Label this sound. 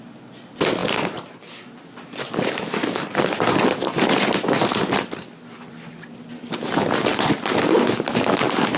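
plastic bag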